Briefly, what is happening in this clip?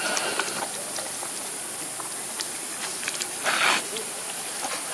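Macaques moving on gravel and dry leaves: scattered small clicks and rustles over a steady high hiss.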